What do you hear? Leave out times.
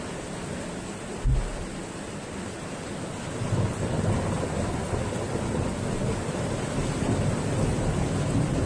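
Heavy rain falling steadily in a thunderstorm.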